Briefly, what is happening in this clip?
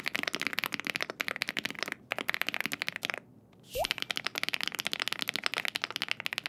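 Fast, continuous typing on mechanical keyboards, a dense run of key clacks with short pauses: first a VARO V87A with Linear Purple switches.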